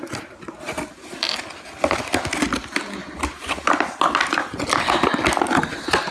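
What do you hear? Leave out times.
Hands handling plastic toy packaging: scattered clicks, taps and crinkling.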